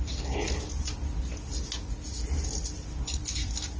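Small clicks and scrapes of a tool and gloved fingers working the CMOS coin-cell battery out of its holder on a desktop motherboard, a few sharp ticks spread out over a low steady hum.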